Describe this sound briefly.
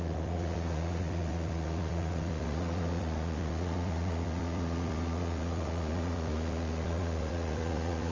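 Single-engine light aircraft's piston engine and propeller droning steadily, heard from inside the cabin in flight.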